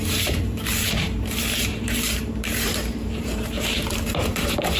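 Wire hand whisk beating thick chocolate cake batter in a plastic bowl: a rhythmic wet swishing at roughly two strokes a second, with a couple of sharper taps near the end.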